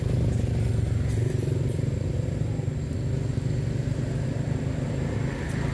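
A motor engine running steadily: a low, even rumble that eases off a little over the last few seconds.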